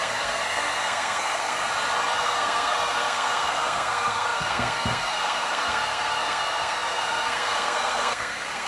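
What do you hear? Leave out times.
Heat gun running steadily, blowing hot air to dry freshly cleaned brass clock wheels.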